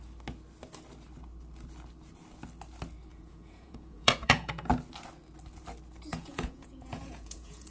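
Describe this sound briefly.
A clear plastic tub and its lid being handled.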